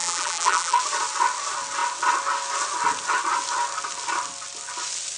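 Chopped shallots and garlic sizzling in hot oil in a large steel disc pan, with a metal spoon stirring and scraping across the pan in quick repeated strokes.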